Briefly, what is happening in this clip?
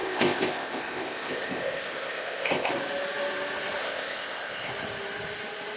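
Tobu 100 series Spacia electric express pulling away: its motors whine over the running noise of the wheels, and the sound fades steadily as the train goes off.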